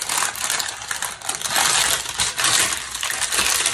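Thin white wrapping paper rustling and crinkling as it is unfolded from around a glass Christmas bauble, a continuous crackle of many small sharp crinkles.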